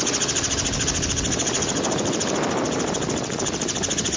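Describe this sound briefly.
Helicopter in flight: steady engine and main-rotor noise with a fast, even blade beat.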